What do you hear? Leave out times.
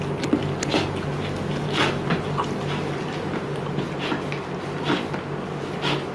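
Husky mother licking and chewing at a newborn puppy and its birth membranes.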